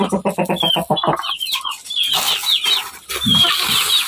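Caged chickens clucking while they are being fed: a fast run of short clucks for the first second and a half, then high calls that slide downward in pitch.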